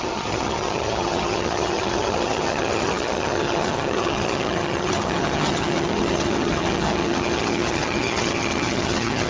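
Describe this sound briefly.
Class 241 'Ludmilla' diesel locomotive passing close.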